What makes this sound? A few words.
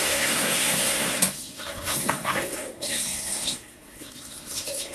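water tap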